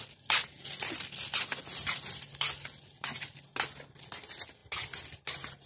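Irregular crackling and rustling on a handheld phone's microphone while walking, about two or three crackles a second: handling noise and wind buffeting the mic.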